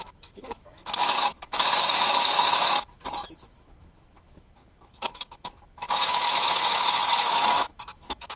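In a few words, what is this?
power drill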